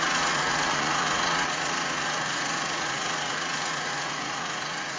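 A steady, machine-like droning hum under a wash of hiss, slowly fading out: the closing texture of the film's composed score.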